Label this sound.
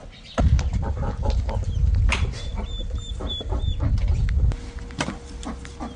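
poultry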